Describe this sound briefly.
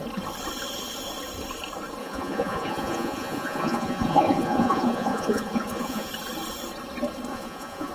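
Scuba diver breathing underwater through a regulator.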